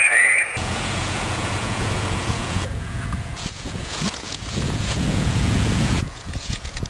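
For about a second, shortwave receiver audio with gliding SSB tuning whistles, then a cut to wind buffeting the camera microphone, a loud rumbling noise. Near the end the wind drops and a few light knocks are heard.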